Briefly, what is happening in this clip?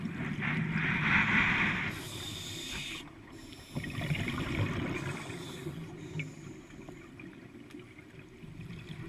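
Scuba diver breathing through a regulator underwater: a short hiss on each inhale and a burst of bubbling on each exhale, about five breaths in all.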